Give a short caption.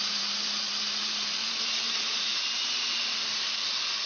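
Oster 10-speed countertop blender running on its Liquefy setting: a steady motor whir with a hum that wavers slightly while the kale packed on top has not yet been pulled down to the blades.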